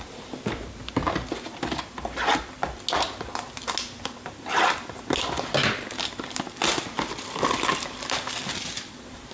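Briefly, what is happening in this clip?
Cardboard trading-card boxes being torn open by hand and their foil-wrapped packs pulled out: irregular crinkling, tearing and rustling of cardboard and foil, with sharp snaps now and then.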